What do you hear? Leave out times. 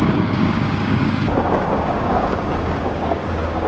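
Polaris Ranger XP 900 UTV, its bed loaded with firewood, driving past.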